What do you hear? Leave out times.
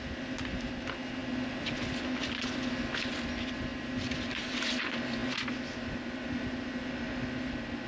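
Paper sheets rustling and crinkling in short sharp bursts as they are handled, over a steady mechanical hum.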